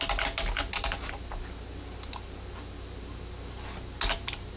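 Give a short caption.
Typing on a computer keyboard.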